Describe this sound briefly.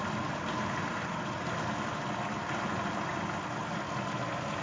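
Pot of coconut-milk stew simmering on a lit gas burner: a steady bubbling and burner hiss.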